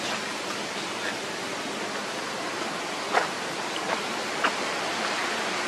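Steady, even background hiss, with three brief sharp clicks about three, four and four and a half seconds in, the first the loudest.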